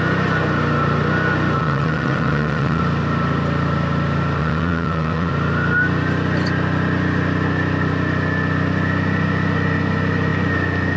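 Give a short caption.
Side-by-side UTV engine running at a steady pace.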